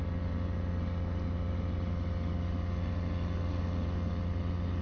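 Fishing boat's engine running steadily: a loud, even low drone with a constant hum, unchanging throughout.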